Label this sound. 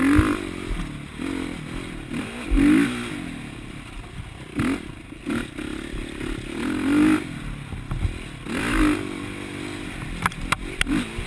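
dirt bike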